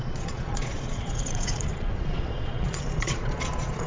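A metal spoon scraping and clicking against a steel colander as boiled rice is scooped out and dropped into a bowl, with a few sharper clicks, over a steady low hum.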